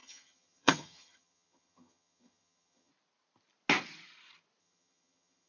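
A partly filled plastic water bottle flipped and landing upright twice, a sharp thud each time, about three seconds apart; the first, on wooden decking, is the louder.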